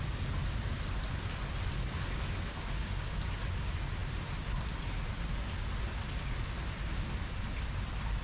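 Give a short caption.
Steady heavy rain falling throughout.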